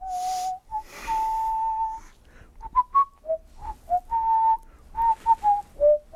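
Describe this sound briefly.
A person whistling a slow, wandering tune, one clear note at a time with some notes held longer.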